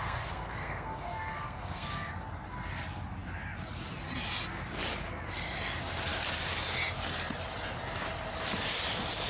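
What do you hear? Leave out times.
Leafy sweet potato vines rustling and crackling irregularly as they are pulled and pushed aside by hand, with a steady low hum underneath.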